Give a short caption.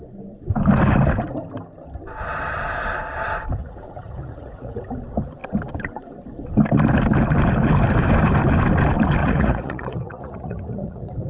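Scuba diver breathing through a regulator underwater.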